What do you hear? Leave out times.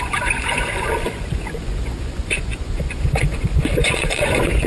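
Muffled pool water recorded from underwater: sloshing and gurgling as a dog paddles at the surface.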